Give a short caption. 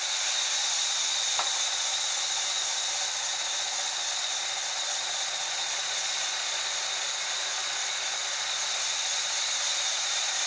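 Vertical band saw mill running and cutting lengthwise through a large wooden slab: a steady, loud, high-pitched whine and hiss of the blade in the wood.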